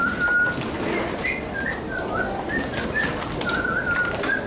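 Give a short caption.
A string of short, high whistled notes in a jaunty, tune-like run, some held briefly, with light clicks and taps beneath.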